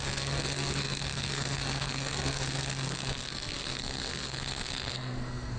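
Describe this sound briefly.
Radio-controlled model aircraft flying overhead.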